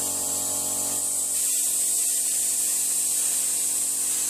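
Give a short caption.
Stahlwerk CT 520 P plasma cutter cutting thin 1.2 mm steel plate.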